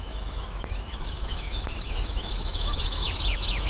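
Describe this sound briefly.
Several small songbirds singing.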